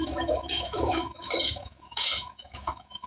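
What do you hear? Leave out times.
Metal spoon scraping and clinking against a ceramic plate while scooping up rice, in a string of short, irregular clicks and scrapes.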